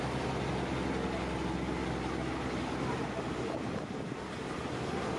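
Thai diesel railcar train passing close by, its engine giving a steady low drone that eases about three and a half seconds in as the cars roll past.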